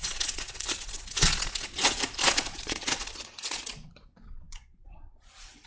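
Foil wrapper of a Bowman's Best baseball card pack being torn open and crinkled by hand, a dense crackling for about four seconds, then fainter, sparser rustling.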